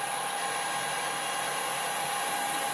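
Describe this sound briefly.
Colchester Bantam metal lathe starting up.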